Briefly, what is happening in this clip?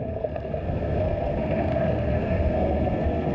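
Steady muffled underwater rumble and bubbling from air streaming out of sea-walking diving helmets, recorded with the camera underwater.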